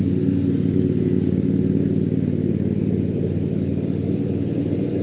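A motor or engine running steadily at an even pitch, a low hum that does not change.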